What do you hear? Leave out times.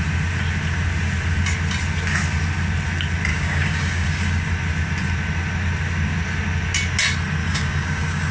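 Gas stove burning under a stainless steel wok of broth, giving a steady low rumble with a faint steady tone above it. Over it come a few light metal clinks of a spatula against the wok.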